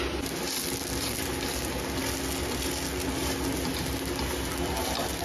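A dosa cooking on a flat griddle (tawa) over a gas flame: a steady low sizzle, with a couple of light scrapes of a metal spatula against the griddle.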